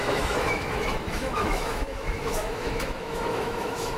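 Running sound inside a JR East E231 series 500 electric commuter train under way: a steady rumble and hum of wheels on rails and motors, with a few clicks as the wheels cross rail joints.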